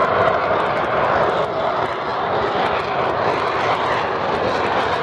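U.S. Navy F/A-18 Hornet flying past, its twin jet engines making a loud, steady rush of noise that swells at the start and then holds.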